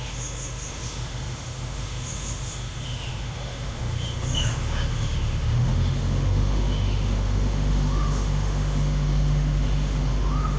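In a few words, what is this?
birds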